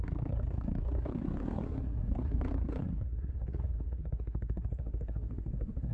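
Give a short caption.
Enduro motorcycle engine running close to the microphone, loud and steady.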